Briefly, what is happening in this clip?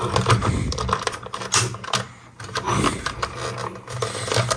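Hard plastic parts of a Bluey fire truck toy being handled: rapid clicks, taps and rattles as the ladder, hose and small pieces are moved, pulled and snapped, and figures are set down on the table.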